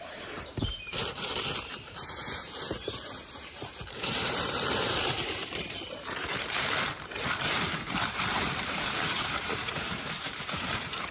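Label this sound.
blowing on fire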